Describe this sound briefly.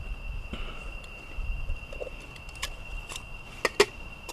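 Scattered light clicks and knocks of cups and a thermos being handled on a small camp table.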